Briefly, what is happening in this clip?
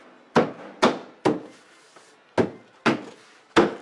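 An open hand slapping a plywood ceiling panel upward to seat it in its Fastmount PC-RF1 clips: a faint knock.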